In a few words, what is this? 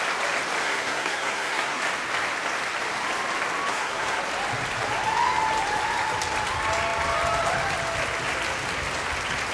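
audience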